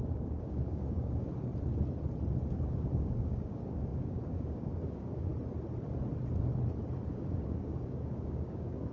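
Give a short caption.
Steady low wind noise buffeting the outdoor microphone, with no distinct events standing out.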